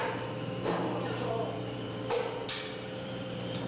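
Steady hum of a sheet-metal V-cutting (V-grooving) machine running, with several sharp metallic clanks from the cutting head and its handle being worked.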